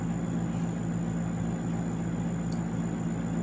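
Steady low hum with hiss, with one brief sharp noise near the end.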